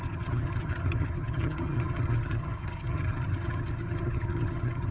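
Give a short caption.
Steady, loud low rumble of wind buffeting and road vibration on a bicycle's seat-post-mounted GoPro Hero 2 while riding, with small ticks here and there.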